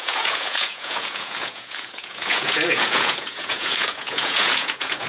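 Plastic packaging and bubble wrap rustling and crinkling in irregular bursts as a cymbal is pulled free of it.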